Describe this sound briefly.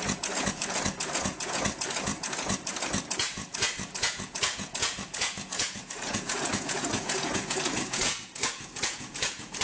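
A 3 1/2 HP Gould Shapley & Muir hit-and-miss gas engine running, its valve gear and igniter linkage clattering in a fast, steady rhythm with regular louder beats.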